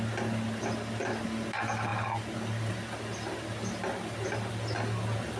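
Silicone spatula stirring onion-and-spice masala in a nonstick frying pan: several irregular sharp taps against the pan and a brief scrape about one and a half seconds in, over a steady low hum.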